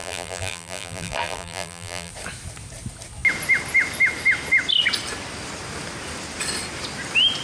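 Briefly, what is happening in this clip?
Birds calling and chirping.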